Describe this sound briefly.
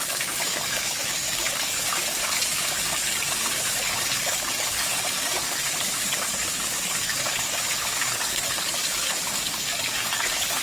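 Steady trickle of running water, with a faint steady high whine above it.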